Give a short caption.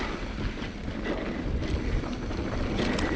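Wind rushing over the microphone and tyres rolling on a dirt trail during a fast mountain-bike descent, with scattered rattles and knocks from the bike.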